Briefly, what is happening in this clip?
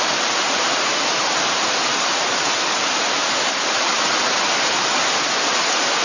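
Heavy rain pouring down steadily in a night downpour, a dense even hiss of rain on the street and ground.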